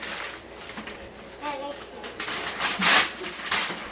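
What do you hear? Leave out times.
Gift wrapping paper being torn and ripped off a large cardboard box, in repeated rustling, tearing bursts.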